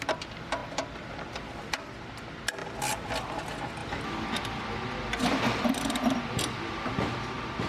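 Hand tools clicking and clinking on metal fasteners and the heat shield in a car's engine bay, in scattered short taps that grow busier about two-thirds of the way through, over a steady background hum.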